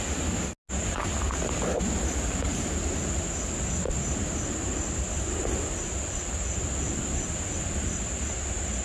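Steady high-pitched drone of an insect chorus in summer woodland, with a few soft footsteps on dirt and dry leaf litter in the first half. The sound drops out completely for a moment about half a second in.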